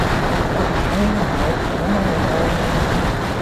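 Dirt bike engine running at speed on rough ground, its pitch rising and falling with the throttle, under heavy wind rush on the microphone.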